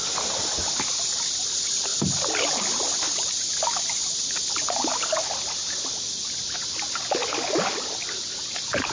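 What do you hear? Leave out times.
Kayak paddle strokes, the blades dipping and splashing in the river in quick repeated swishes.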